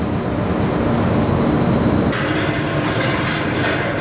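Industrial plant machinery running: a steady, continuous mechanical din. About two seconds in it changes to a brighter, harsher noise, as at the shot of a conveyor carrying crushed rock.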